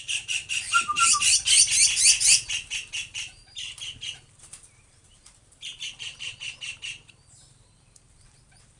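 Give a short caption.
Several young Javan mynas begging to be fed.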